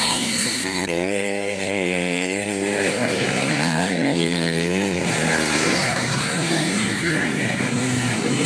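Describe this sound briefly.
Motocross dirt bikes riding a dirt track, their engines revving up and dropping back again and again as riders throttle over the jump and shift, with more than one bike heard at once.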